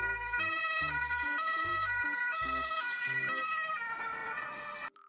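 Ambulance siren sounding a European two-tone hi-lo wail, alternating between two pitches about every half second. It cuts off abruptly about four and a half seconds in.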